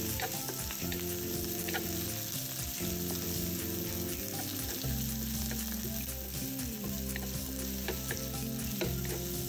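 Diced onion and minced garlic sizzling in oil in a wok while being stirred with a wooden spatula, with a few sharp knocks of the spatula against the pan.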